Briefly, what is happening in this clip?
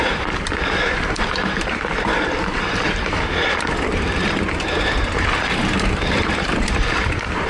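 Mountain bike riding over a rocky trail: tyres crunching over rock and the bike rattling, with many short sharp knocks and clicks from impacts.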